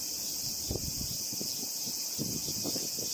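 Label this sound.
cicada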